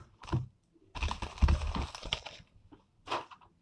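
Pokémon trading cards being handled: a couple of light clicks, then about a second and a half of cards sliding and rustling against each other, and one more short flick near the end.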